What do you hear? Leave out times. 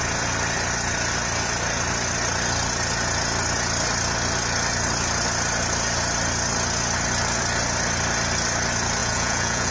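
Truck-mounted borewell drilling rig running under load while drilling: the engine and air compressor run loud and steady, with the rush of compressed air blowing dust and rock cuttings out of the hole.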